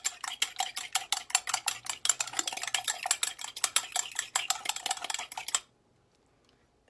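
Eggs being beaten by hand in a bowl: the utensil clicks rapidly against the bowl, several strokes a second, then stops abruptly about six seconds in.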